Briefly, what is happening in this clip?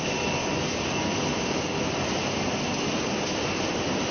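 Organic fertilizer pellet production line running: electric-motor-driven pellet mills and a screw conveyor making a loud, steady machine drone with a few faint steady whines mixed in.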